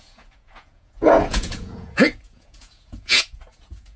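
A dog barking twice: a longer bark about a second in, then a short one a second later. A brief sharp noise follows near the end.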